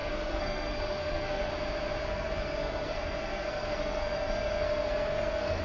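Fishing-rod strength-testing machine running: a steady hum with a mid-pitched whine that cuts out about five and a half seconds in, with a low thud as it stops.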